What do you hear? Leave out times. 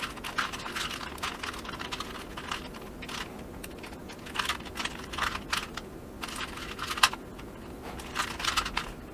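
A 2x2 Rubik's cube being turned by hand, its plastic layers clicking in uneven runs of quick turns with short pauses between them.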